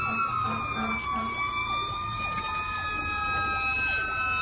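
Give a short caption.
Fire engine sirens heard from inside the cab: a slow wail gliding up and down, with a faster yelping siren beside it, over the steady rumble of the truck's engine.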